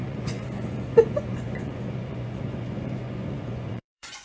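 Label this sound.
cat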